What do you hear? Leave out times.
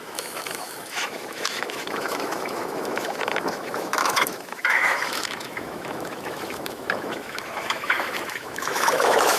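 Wind on the microphone and small wind-driven waves lapping against a small boat's hull.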